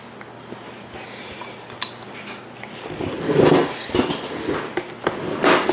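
Feeding spoon scraping and clinking against a dish, with a few small clicks first and two louder bouts about halfway through and near the end.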